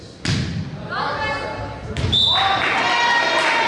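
Volleyball served with a sharp hit about half a second in and struck again just after two seconds, in an echoing gym, with players shouting calls on the court after each hit.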